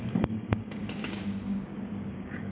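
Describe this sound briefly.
Workshop background with a steady low machine hum.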